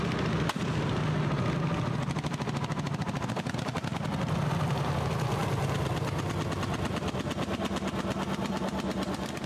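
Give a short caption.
Landini single-cylinder hot-bulb (testa calda) tractor engine working under load while plowing. Its exhaust is a rapid, steady beat of pops.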